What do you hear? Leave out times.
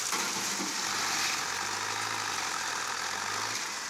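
Mahindra tractor's diesel engine working a front loader, its speed rising and falling again and again as the bucket is raised, lowered and driven.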